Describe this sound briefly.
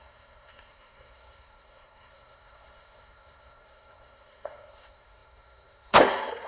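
Walther PPS 9mm pistol fired in failure-drill strings.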